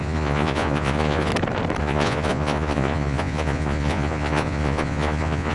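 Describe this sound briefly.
Cruiser motorcycle engine running steadily at cruising speed, with wind buffeting the microphone and road noise.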